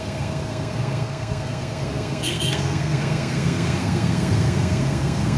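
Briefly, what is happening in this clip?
Daiden MMA-120 inverter welding machine powered on.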